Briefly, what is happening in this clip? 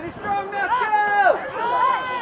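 Scattered shouts and calls from players and spectators at an outdoor soccer game, several voices overlapping without clear words.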